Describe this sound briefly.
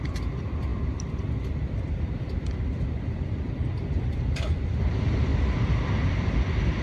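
Running noise of an N700A Shinkansen train heard from inside the passenger cabin: a steady low rumble with scattered faint clicks.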